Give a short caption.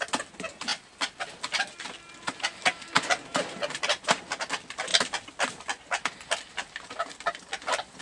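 Grey partridges feeding at a plastic grain feeder and scratching through dry litter: a continuous patter of small pecking taps and clicks, with soft bird calls among them.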